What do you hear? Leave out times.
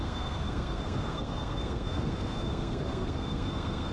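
Steady road noise of a car driving: a low rumble of tyres and wind, with a thin, steady high-pitched whine over it.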